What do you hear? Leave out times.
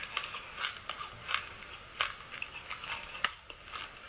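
Close-miked chewing of a mouthful of dry black sesame seeds: a dense, steady crackle of many fine crunches.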